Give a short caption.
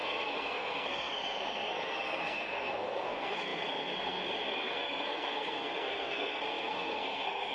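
Scale RC trucks and an RC excavator running, a steady mechanical rumble with a thin high whine over it.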